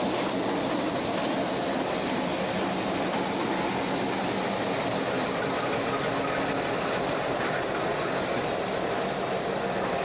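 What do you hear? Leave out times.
Diesel power set (multiple unit) approaching slowly through station pointwork and drawing alongside, its engine running over a hiss and the sound of wheels on rail.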